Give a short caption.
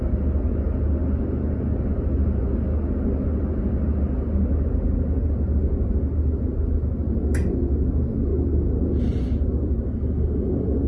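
Steady low hum of a generator running.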